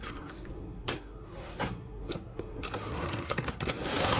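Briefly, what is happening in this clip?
Scattered clicks, rattles and rustling of small plastic and cardboard objects being handled, as toy packaging is opened.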